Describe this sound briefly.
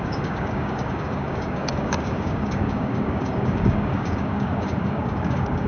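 Distant freight train passing, its diesel locomotives giving a steady low drone over a continuous rumbling hiss, with scattered light ticks.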